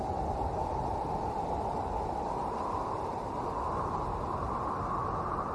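Strong storm wind blowing steadily, with a hollow tone on top that drifts slightly higher about halfway through.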